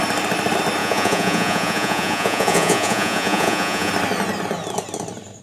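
Electric hand mixer running steadily, its twin beaters whisking an egg, sugar and oil mixture in a ceramic bowl. About four seconds in it is switched off and the motor winds down in falling pitch to a stop, the egg beating done.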